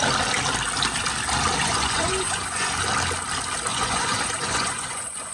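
Water from a toy water table's waterfall pattering and trickling steadily into the shallow basin below.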